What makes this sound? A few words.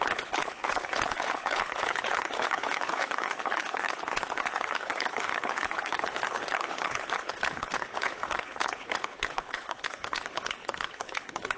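crowd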